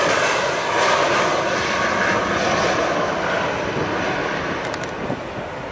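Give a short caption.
Airbus A320 airliner's jet engines at takeoff thrust as it lifts off and climbs away.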